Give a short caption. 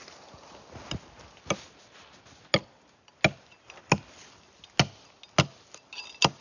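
Repeated chopping into a tree with a hand-held blade.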